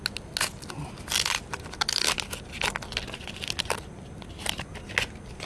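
Paper wrapping being peeled off a new tablet: paper rustling and tearing in irregular bursts, with one sharp crack near the end.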